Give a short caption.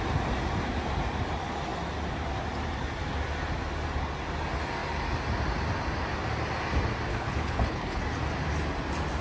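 City street traffic at a bus interchange.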